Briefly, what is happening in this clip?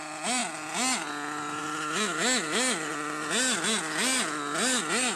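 Ofna nitro RC truck's small two-stroke glow engine revving in quick throttle blips, its pitch rising and falling over and over.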